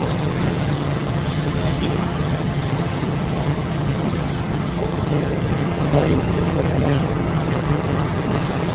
The Mystic Sound
A constant sound from somewhere on the roof, it sounds like dried peas running through a plastic pipe. Its impossible to derive its source.
Stockholm urban area, Sweden, 17 July 2011, 14:39